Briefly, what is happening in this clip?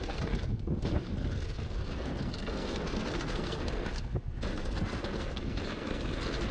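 Downhill mountain bike running down a dirt trail: a steady loud rush of wind on the microphone mixed with the crunch of tyres over loose ground.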